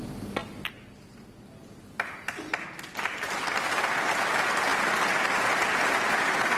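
A few sharp clicks of snooker balls being struck and colliding. About three seconds in, the crowd breaks into steady applause, which is the loudest sound.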